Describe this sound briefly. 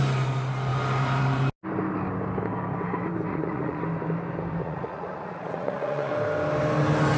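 Formula Ford single-seater racing cars running past on the circuit.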